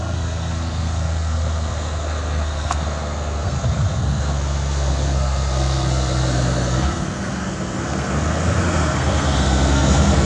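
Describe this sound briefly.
Mitsubishi Fuso truck's 220 PS diesel engine labouring as it hauls a heavy load uphill in a low gear, a steady deep engine note.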